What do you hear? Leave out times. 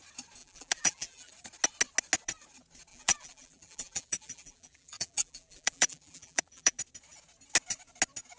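Hand hammer striking a steel billhook (aruval) blade on an anvil block during forging.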